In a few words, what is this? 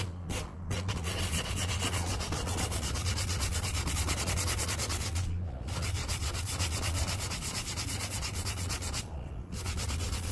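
sanding block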